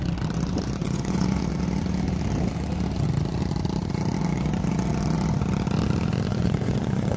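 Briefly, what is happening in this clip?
Small motorcycle engines running steadily while riding, heard from on a moving motorcycle.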